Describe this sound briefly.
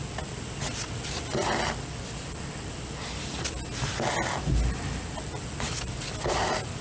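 Cross-stitching by hand: four stitches, each a sharp tick as the needle pierces the fabric.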